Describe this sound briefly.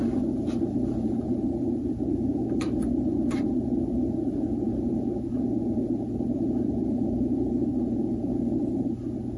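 Steady low hum of room background noise, with a few faint clicks.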